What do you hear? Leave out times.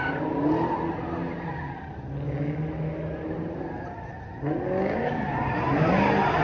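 A car doing donuts: the engine revs up and down over and over while the tyres squeal.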